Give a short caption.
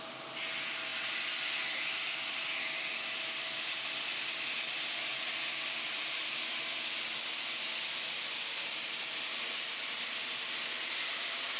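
Water-cooled gantry stone saw cutting through a stone block: a steady, even hiss of blade and water spray, with a faint whine coming and going.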